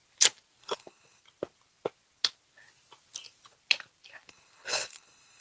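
Close-up eating sounds: a person chewing, with scattered sharp wet mouth clicks and smacks at irregular intervals, and a softer chewing rustle about five seconds in.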